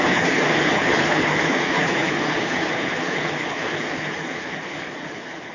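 Steady, loud rush of air from a wind-load test machine blasting a Trex composite fence panel at hurricane-force speed, with a strong hissing band in the middle of the range. The sound slowly dies away over the last few seconds.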